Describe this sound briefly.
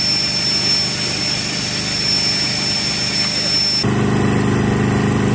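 A steady, low mechanical hum, like a motor running, that starts and stops abruptly at shot changes.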